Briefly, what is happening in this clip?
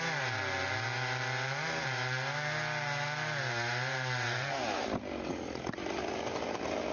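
Large yellow chainsaws cutting through a big log from both sides under load, the engine pitch wavering as they bog in the wood.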